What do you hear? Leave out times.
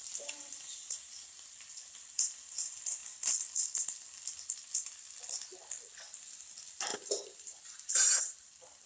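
Cumin seeds and garlic cloves sizzling in hot oil in a metal kadhai, the tadka stage of cooking, with a spatula clicking and scraping against the pan as it is stirred.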